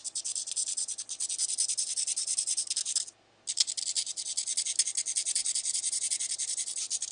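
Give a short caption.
Graphite pencil point stroked rapidly back and forth on the 150-grit sandpaper of a homemade sanding block to sharpen it.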